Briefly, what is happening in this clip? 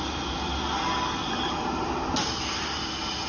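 Semi-automatic air bottle washer running with a steady mechanical hum, with two sharp clicks.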